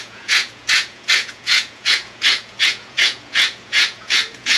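Salt being shaken out of its container into a pot of water, about thirteen short scratchy strokes in an even rhythm of about two and a half a second.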